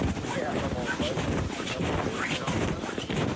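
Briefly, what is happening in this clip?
Footsteps crunching irregularly on packed snow, over indistinct voices of people talking nearby.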